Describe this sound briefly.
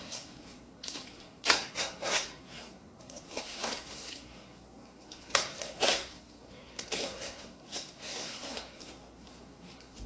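Small cardboard box being handled and opened: irregular scraping, rubbing and crinkling of cardboard flaps.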